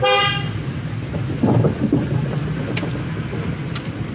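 Steady low rumble of a car driving through city traffic, heard from inside the cabin. A short, loud, high-pitched tone sounds about a quarter of a second in.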